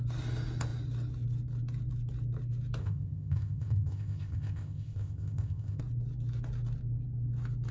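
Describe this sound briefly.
Boar-bristle shaving brush working soap lather over the face: many short, scratchy wet brushing strokes.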